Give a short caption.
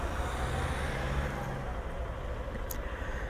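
Honda CB125F's single-cylinder engine idling steadily with the bike stopped: a low, even rumble.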